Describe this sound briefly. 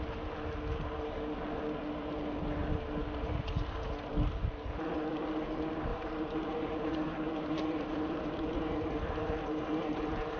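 Mountain bike rolling along a paved path: a steady hum from the tyres and wind buffeting the microphone.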